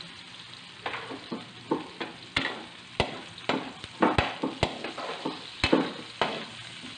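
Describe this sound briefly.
Garlic and onion sizzling as they sauté in hot oil in a wok, with a metal ladle clinking and scraping against the wok in irregular strokes as they are stirred.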